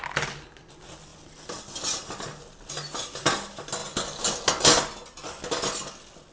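Chrome-plated metal wire dish-rack parts clinking and rattling against each other as they are handled inside a crinkling plastic bag, with one louder clatter about four and a half seconds in.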